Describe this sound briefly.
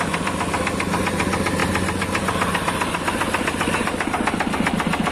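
The S-15 engine of a yellow tractor running steadily with a rapid, even knocking beat.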